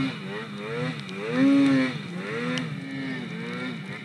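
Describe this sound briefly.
Polaris RMK mountain snowmobile's two-stroke engine revving up and down over and over as it works through deep powder.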